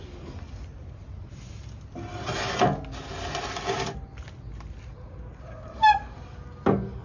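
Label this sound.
oven door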